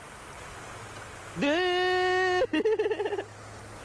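A man's long, held, high vocal cry about one and a half seconds in, breaking into laughter, over the steady rush of the pond's spray fountain.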